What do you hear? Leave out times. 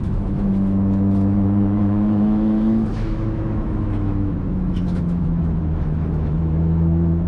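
Big-turbo SR20DET turbocharged four-cylinder in a Nissan S13, heard from inside the cabin, pulling and easing off through a run of bends. The engine note rises and falls several times, holds steady for a long stretch.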